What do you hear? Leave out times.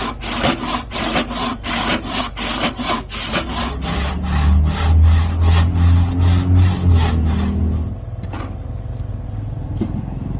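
A handsaw cutting through a rosewood axe-handle blank in quick, steady back-and-forth strokes.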